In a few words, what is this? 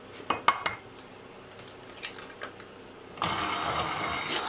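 blender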